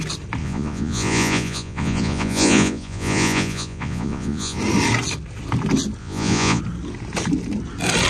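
Drawknife strokes rasping along a hewn timber log, repeated about once a second.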